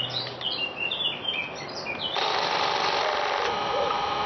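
Birds chirping, then about halfway in a Super 8 film projector's mechanism starts a loud, fast rattle that eases slightly and runs on to the end; a listener calls it an abnormal noise.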